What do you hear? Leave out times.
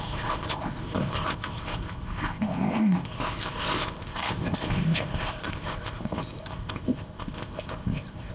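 Close-up eating and drinking sounds: sipping a fountain drink through a straw and chewing, with small clicks and rustles from handling the cardboard food box and paper cup.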